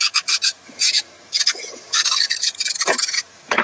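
A small kitchen knife shaving peel off a raw carrot: a run of short, faint, irregular scraping strokes, with two light knocks a little after three seconds in.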